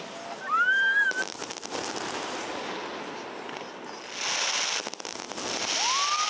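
Fireworks display: aerial shells bursting with repeated sharp bangs over a constant crackle, the crackling swelling loud for a spell in the middle.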